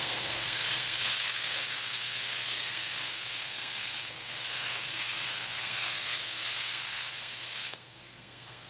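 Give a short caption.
A steady low hum.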